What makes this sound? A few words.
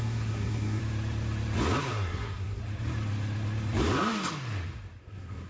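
motorcycle engine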